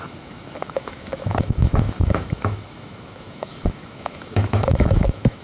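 Plastic toy pony figures tapped and knocked on a hard tiled floor as they are moved about. Two bursts of quick clattering taps, about one and a half seconds in and again about four and a half seconds in.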